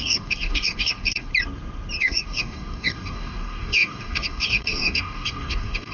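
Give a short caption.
Ospreys calling.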